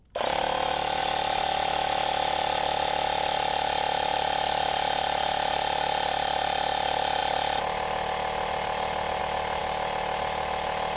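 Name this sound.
air compressor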